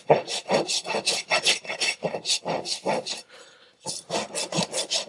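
Farrier's rasp filing a horse's hoof wall in quick back-and-forth strokes, about four a second, with a brief pause a little past halfway. A single sharp click near the end.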